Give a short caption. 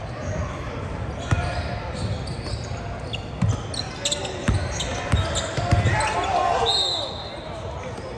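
Crowd chatter echoing in a school gymnasium, with basketballs bouncing on the hardwood floor.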